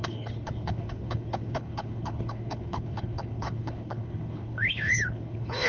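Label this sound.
parakeet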